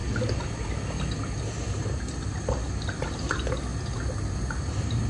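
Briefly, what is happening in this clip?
Oil drizzled from a bottle's pour spout into a frying pan: a faint trickle with scattered small drips and ticks, over a low steady hum.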